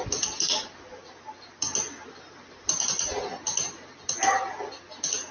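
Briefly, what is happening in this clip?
Computer keyboard clicking in short, irregular bursts of keystrokes, fairly faint.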